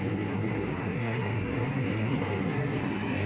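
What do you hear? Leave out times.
Steady rumble of a train running across a steel truss river bridge, heard from on board.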